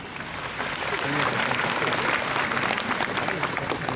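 Audience clapping, building up about a second in into dense applause.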